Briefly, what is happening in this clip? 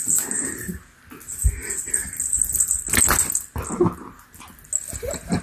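A small chihuahua moving about on a tile floor: soft scuffling and rustling.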